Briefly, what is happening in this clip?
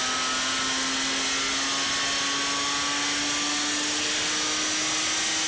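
Porsche 911 GT3 (992) 4.0-litre naturally aspirated flat-six breathing through a full Akrapovic titanium exhaust (headers with sport catalysts and Race Line muffler), running on a dyno. It idles.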